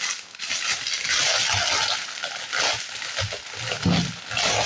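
Crinkly metallic plastic wrapping of a chocolate Easter egg crackling and rustling in irregular bursts as it is handled and pulled open, with one sharper burst about four seconds in.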